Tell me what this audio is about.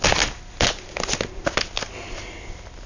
run grass
Running through dry grass and leaves